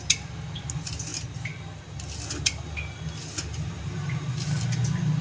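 Knife cutting a strip of rolled dough into small pieces on a wooden board: scattered soft taps as the blade meets the board, over a steady low hum.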